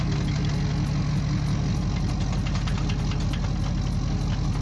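Duramax V8 turbodiesel pickup engine idling steadily, with a fast, even diesel clatter.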